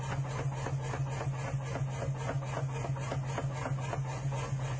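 Hand hammer striking a red-hot steel knife blade on an anvil, repeated blows, over a steady low hum.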